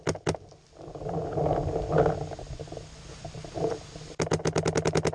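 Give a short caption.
Paintball marker firing rapid strings of shots, short strings first.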